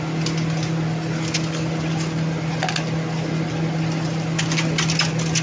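A steady low hum with scattered short, sharp clicks, a quick run of them about four and a half seconds in.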